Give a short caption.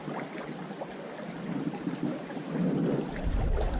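Small creek flowing.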